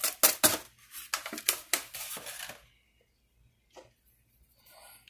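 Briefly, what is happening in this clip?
Water and a packet of dry rice mix going into a skillet of cooked sausage and vegetables.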